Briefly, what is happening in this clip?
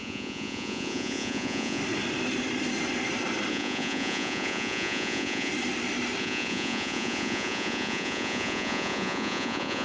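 A double-deck regional train hauled by an electric locomotive passes at speed.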